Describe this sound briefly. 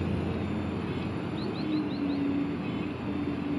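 Hydraulic pump of a 1:8-scale RC Caterpillar 390D excavator whining steadily, its pitch sagging and recovering as the boom and bucket dig and lift. Small birds chirp in short quick runs several times.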